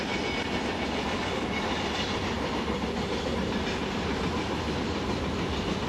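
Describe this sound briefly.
HO scale model freight train rolling past close by, a steady, unbroken noise of the cars' wheels running on the track as boxcars and hoppers go by.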